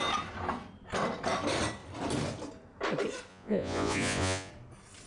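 Kitchen pots, pans and utensils clattering and clinking in a series of irregular sharp knocks.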